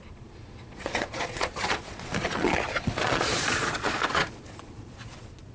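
Carded Hot Wheels cars in plastic blister packs rustling and clicking against each other as they are handled and swapped in the hands. The crinkling starts about half a second in, is loudest near the middle, and dies away over the last second and a half.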